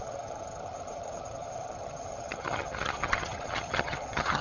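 Drone frame kit parts and packaging being handled: light clicks and rustles start about halfway through, over a steady background hiss.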